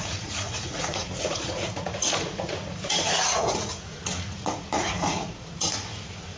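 Steel spatula stirring spinach paste and masala in a metal kadhai, scraping and clinking against the pan in irregular strokes.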